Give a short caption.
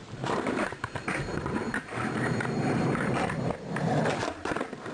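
Skateboard wheels rolling over rough concrete, with several sharp clacks of the board being popped and slapping down as flip tricks are tried.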